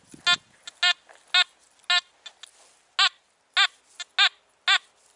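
Metal detector target tones from a Nokta Makro Anfibio Multi in two-tone mode: short beeps, about two a second, as the coil is swept back and forth over a buried aluminium pull tab. The beep pitch drops partway through.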